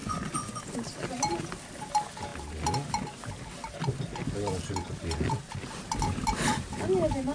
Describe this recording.
In the sheepfold, shepherd is giving feed to the animals. This is an important moment for the animals, so it's going very fast.